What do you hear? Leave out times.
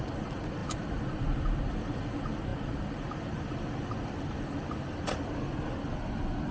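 Steady low rumble of a car driving at highway speed, heard inside the cabin, with a few faint clicks now and then.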